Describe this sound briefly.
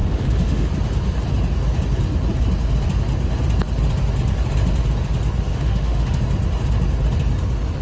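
BNSF freight train's diesel locomotive idling with a steady low rumble.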